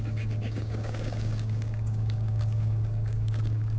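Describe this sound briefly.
Dog panting with its mouth open, over a steady low hum.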